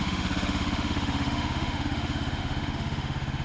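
The Woodland Mills HM126 sawmill's 14 HP gasoline engine idling steadily with an even, rapid chugging.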